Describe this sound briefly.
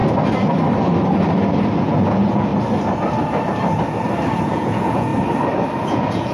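Kawasaki C151 metro train with Toshiba permanent-magnet synchronous traction motors, heard from inside the car as it runs.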